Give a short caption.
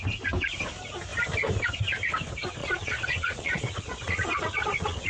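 A flock of young chickens calling as they peck at scattered grain: many short, high chirps overlapping without a break, with the light taps of beaks on the floor.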